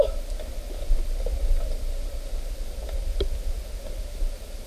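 Low rumble of wind buffeting and handling noise on a handheld action camera's microphone while walking down outdoor concrete stairs. A brief voiced sound comes right at the start, rising then falling in pitch, and there are a couple of faint taps.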